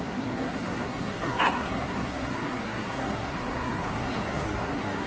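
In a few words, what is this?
gull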